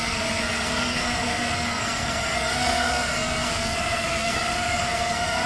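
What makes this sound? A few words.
quadcopter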